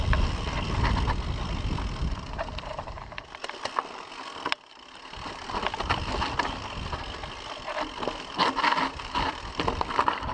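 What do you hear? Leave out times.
Mountain bike riding fast down rocky dirt singletrack: tyres crunching over dirt and loose stones while the bike rattles steadily.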